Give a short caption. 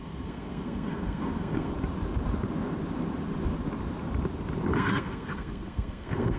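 Skis sliding and scraping over groomed snow on a downhill run, with irregular clicks and scrapes from the ski edges over a low, fluctuating rumble of wind on the microphone.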